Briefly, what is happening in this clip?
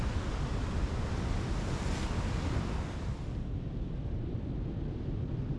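Wind buffeting the microphone over the steady wash of sea surf on rocks, a rough rumbling noise heaviest in the low end.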